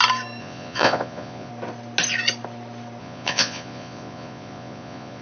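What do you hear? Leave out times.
A metal spoon clinking and scraping against a stainless steel mixing bowl as the last of the mixed rice is scooped out.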